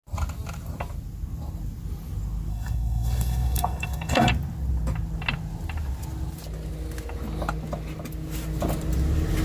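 Metal clinks and knocks as a new front shock absorber is worked down into its hub carrier clamp, with one loud sharp knock about four and a half seconds in. A steady low hum runs underneath.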